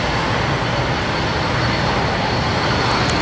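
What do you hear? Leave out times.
Avro RJ100's four Honeywell LF507 turbofans running at low taxi power as the airliner taxis, a steady jet whine over a low hum.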